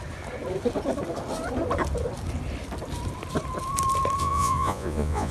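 Chickens clucking in short scattered calls, then one long, steady, drawn-out call held for nearly two seconds, starting about two and a half seconds in.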